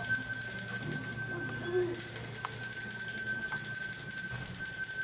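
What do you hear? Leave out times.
A small, high-pitched altar bell rings continuously as the consecrated chalice is elevated at Mass.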